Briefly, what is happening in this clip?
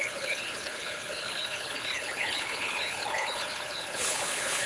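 Black grouse cocks at a lek: a continuous, far-carrying bubbling rookoo from the displaying males.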